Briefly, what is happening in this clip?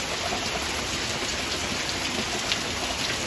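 Steady rain falling: an even hiss with many small drop impacts, unchanging throughout.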